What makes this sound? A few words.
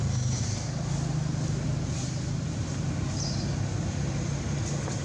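engine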